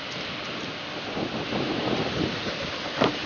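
Outdoor ambience of steady wind noise on the microphone over a low rumble, with a short sharp knock about three seconds in.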